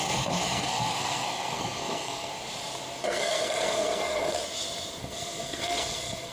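Steam locomotive moving slowly on the yard tracks, hissing steam with rail clatter. A sharp clank comes about half a second in, and about halfway a steady tone sets in suddenly over the hiss.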